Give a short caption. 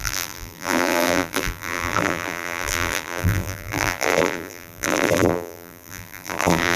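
Disposable aluminium foil pans being handled and set down, crinkling and knocking in a few separate bursts.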